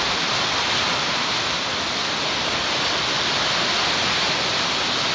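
Lake Huron surf breaking on a sandy beach: a steady, loud wash of crashing waves.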